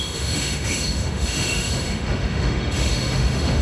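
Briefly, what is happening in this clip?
Freight train rolling past at close range, its lumber-loaded centerbeam flatcars and covered hoppers giving a steady low rumble of wheels on rails.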